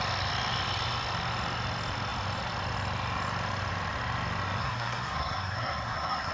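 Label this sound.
road traffic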